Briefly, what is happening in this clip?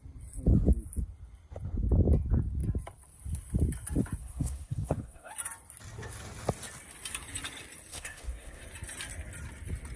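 A team of two Belgian mules pulling a walking plow through garden soil: harness, chains and plow rattling, and hooves on the ground.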